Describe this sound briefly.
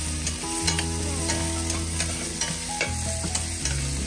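Minced aromatics and sliced ginger sizzling in hot oil in a stainless steel pot, stirred with a metal spoon that clicks and scrapes against the pot many times.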